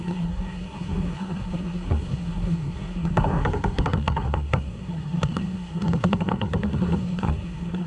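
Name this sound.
boat engine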